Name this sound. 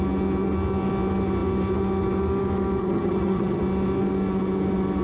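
snowmobile engine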